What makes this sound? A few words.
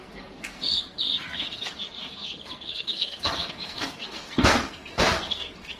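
chick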